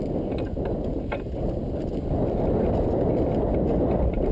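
Wind buffeting the microphone during a trail-a-bike ride: a steady low rumble, with a couple of faint clicks from the bike in the first second and a half.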